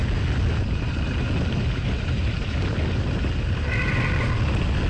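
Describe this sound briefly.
Heavy wind buffeting on the camera microphone mixed with the rumble and rattle of a mountain bike riding fast over a gravel dirt track.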